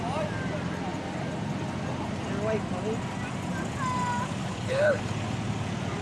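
Onlookers' voices chattering over the steady low running of classic British sports car engines, an MGA and then a Triumph Spitfire, as the cars drive past.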